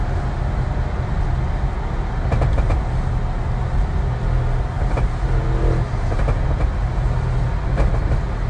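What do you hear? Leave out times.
Steady low rumble of road and engine noise inside a car cruising at motorway speed.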